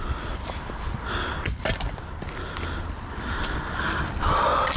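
Sharp knocks and clinks of scrap metal pulled up by a magnet, two close together about one and a half seconds in, then a short scraping rush near the end.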